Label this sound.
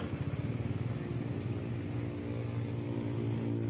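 motorcycle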